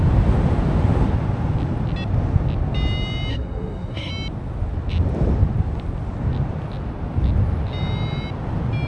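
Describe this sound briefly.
Wind buffeting the microphone in flight.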